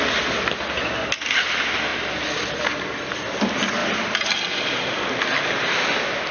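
Ice rink ambience: skate blades scraping on the ice with scattered clacks of hockey sticks, steady throughout and cutting off abruptly near the end.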